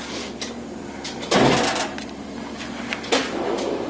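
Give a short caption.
Hands working around the wiring of the electric cooling fans in a car's engine bay: scattered clicks and rustles.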